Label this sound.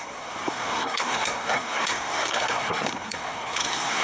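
hand tool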